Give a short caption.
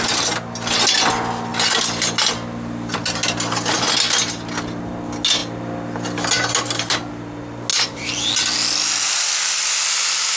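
Hand-held angle grinder with an abrasive disc running steadily against the rusty iron frame of an old kitchen scale, grinding off rust.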